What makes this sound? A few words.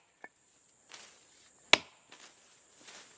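axe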